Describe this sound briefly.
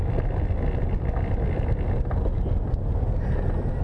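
Velomobile on the move: a steady low rumble of its tyres and running gear carried through the shell, mixed with wind noise.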